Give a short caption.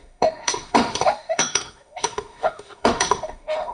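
Metal spoon clinking and scraping against a ceramic bowl in quick, irregular strokes while stirring a thick, wet mixture of powder and water.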